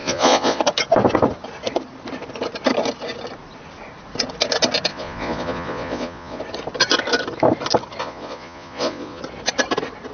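Metal worm-drive hose clamps being tightened with a screwdriver around a copper boiler barrel: short runs of rapid light clicking as the screw turns against the slotted band, repeated five or so times with brief pauses between.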